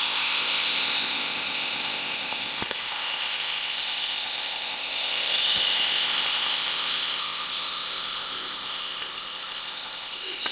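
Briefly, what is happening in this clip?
Radio-controlled model helicopter in flight: a high-pitched motor and rotor whine that keeps rising and falling in pitch and loudness as it manoeuvres.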